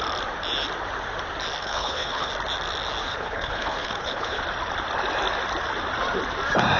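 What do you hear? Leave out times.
River current rushing steadily around a wading angler, with splashing as a hooked trout is played to the net.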